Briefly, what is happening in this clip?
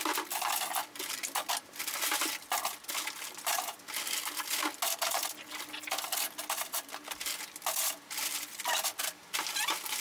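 Plastic 17-ounce water bottles crinkling, clattering and knocking against one another and the wire basket as they are packed into an ARB 50-quart fridge: an irregular run of crackles and clunks.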